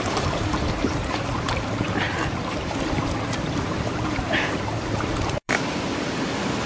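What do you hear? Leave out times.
Steady, even rush of a flowing river or stream, with a few faint clicks, broken by two brief moments of silence.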